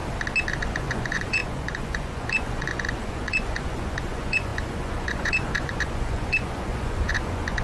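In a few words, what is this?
Geiger counter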